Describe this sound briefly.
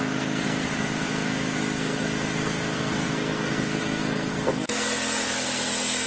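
Wood-Mizer LT15 bandsaw mill running with its new 4-degree band blade: first a steady engine note.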